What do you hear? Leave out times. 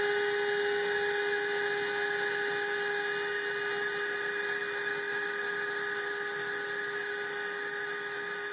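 HHO (oxyhydrogen) torch burning steadily.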